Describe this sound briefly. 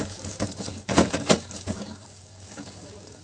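Egg frying on a paratha on a hot flat iron griddle.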